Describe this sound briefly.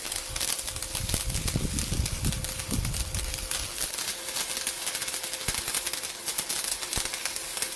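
MIG welding arc crackling and sizzling steadily, a dense run of fast pops.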